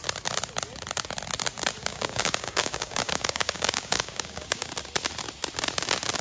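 Ground fountain firework spraying sparks with a dense, fast, irregular crackle of tiny pops that stops abruptly near the end.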